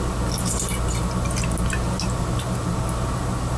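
Isopropyl alcohol being poured from a plastic bottle into a tall hydrometer test cylinder: faint, scattered drips and splashes of liquid, thinning out about two and a half seconds in.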